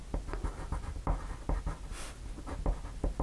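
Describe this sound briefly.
A Crayola Swirl wax crayon drawn across textured cardstock: a run of short, irregular scratchy strokes as a swatch is scribbled, faint throughout.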